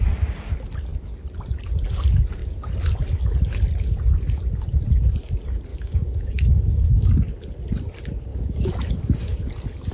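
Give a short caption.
Wind gusting on the microphone as an uneven low rumble that rises and falls, with small waves lapping at the lakeshore as faint splashy ticks.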